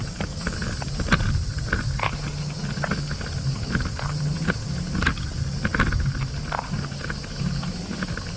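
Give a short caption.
Wind rumbling on the microphone of a camera carried on a moving bicycle, with a steady high hiss over it and scattered light clicks and rattles.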